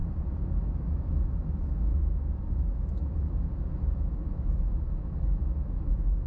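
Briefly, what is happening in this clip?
Steady low rumble of engine and road noise inside the cabin of a moving car.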